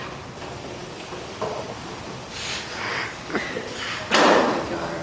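Small knocks and clatters of stage props being handled at a table, then one loud, sharp thump a little over four seconds in.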